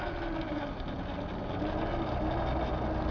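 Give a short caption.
Electric motor and gear drive of a 1/10-scale RC crawler whining as it wades through muddy water.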